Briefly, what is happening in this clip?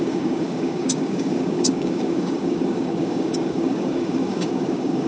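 Steady low cabin noise of a jet airliner in flight, with a few faint ticks over it.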